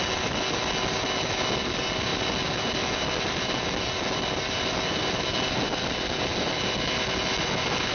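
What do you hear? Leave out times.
Small two-stroke moped engine running at a steady cruising speed, its pitch held level, with wind and road noise.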